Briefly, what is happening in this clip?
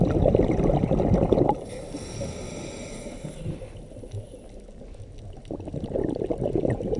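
Scuba diver breathing through a regulator underwater: long, rumbling bursts of exhaled bubbles alternate with short hissing inhalations, about three breaths in all.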